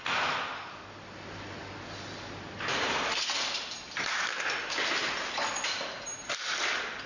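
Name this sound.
loom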